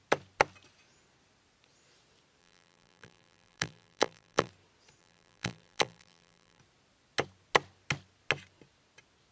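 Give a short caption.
Machete chopping a short wooden stick against a log, cutting off small chunks.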